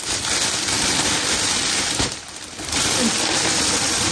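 Clear plastic gift wrapping crinkling as it is handled and pulled open, in two stretches with a short lull about halfway through; the second stretch is louder.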